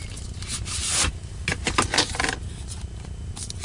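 Handling noise as an eyeshadow palette is taken out of its cardboard box and opened: scraping and a series of light clicks and taps of cardboard and plastic.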